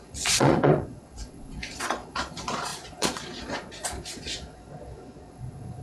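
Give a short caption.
Stoneware pottery pieces being picked up and set down on a wooden counter and shelves: a string of light knocks and clinks.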